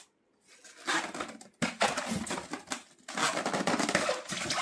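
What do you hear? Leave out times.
Handling noise of a Usha Janome Stella sewing machine being lifted out of its polystyrene packing tray and set on a glass-topped table: irregular rubbing and rustling.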